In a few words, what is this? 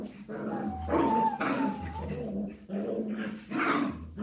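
dog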